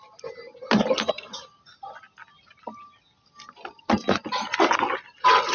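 Wet mesh fish trap being handled up close: two sharp clicks about a second in and two more just after four seconds, followed by rustling of the netting.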